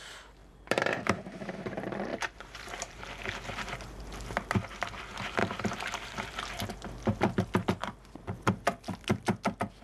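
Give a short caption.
A liquid is poured into a plastic bowl of flour.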